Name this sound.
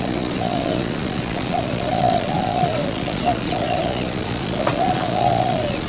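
dove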